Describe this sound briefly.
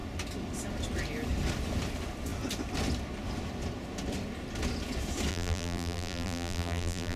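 Tour bus driving, heard from inside the cabin: a steady low engine and road rumble, with frequent small clicks and rattles from the bus interior.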